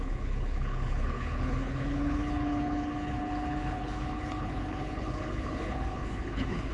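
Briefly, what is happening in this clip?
Loader tractor's diesel engine running, heard from inside the cab, with a low steady rumble.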